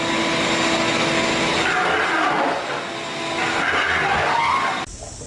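Shop vacuum running, its extension wand sucking up grinding dust from a concrete floor. The steady suction noise swells twice as the nozzle sweeps the floor, and cuts off about four and a half seconds in.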